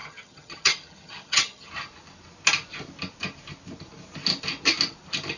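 Light clicks and taps from the DJI Ronin-MX gimbal stand's parts as they are handled and fitted together by hand. A scatter of sharp ticks, coming more often in the second half.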